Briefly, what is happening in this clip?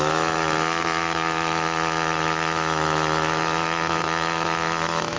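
Kawasaki KLX 125 single-cylinder four-stroke dirt bike engine with a Pro Circuit T4 exhaust, held flat out at the rev limiter for a stationary burnout. The rear wheel spins in the dirt. The engine note stays high and steady, dipping slightly now and then.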